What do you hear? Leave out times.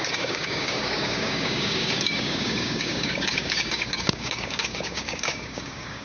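Metal clinks and knocks of a Multicab manual transmission and its subframe being handled on a concrete floor.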